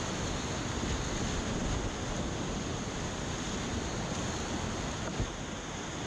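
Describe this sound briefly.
Whitewater rapids rushing steadily around a kayak.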